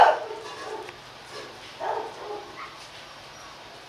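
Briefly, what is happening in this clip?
H'mong bobtail dogs barking.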